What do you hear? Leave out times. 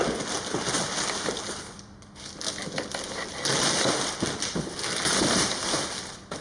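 Clear plastic packaging bag crinkling and rustling in uneven bursts as it is cut open and pulled off a foam model-plane fuselage.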